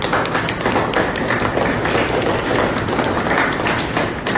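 Applause: many people clapping their hands, a dense patter of claps that goes on throughout.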